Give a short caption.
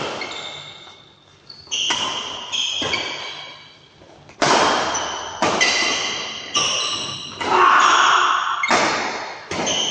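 Badminton rackets striking the shuttlecock in a fast doubles rally.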